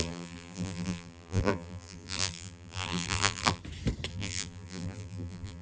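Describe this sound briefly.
A coin scratching the coating off paper scratch cards in fast back-and-forth strokes, in long runs broken by pauses. Between runs come lighter scrapes and sharp clicks as the cards are handled.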